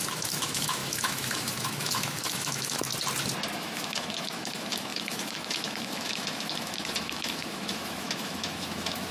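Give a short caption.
Rain falling.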